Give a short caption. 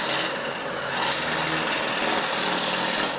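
Traditional overhead-arm jigsaw with its blade going up and down fast through a plywood board, a steady rapid chattering saw noise as a fretwork pattern is cut.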